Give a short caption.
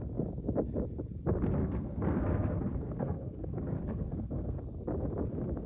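Rustling and crackling noise on the microphone.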